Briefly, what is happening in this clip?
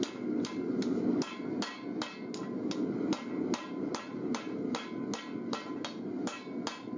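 Hand hammer striking a red-hot steel file on an anvil in a fast, even run of blows, over the steady rushing noise of a gas forge burner.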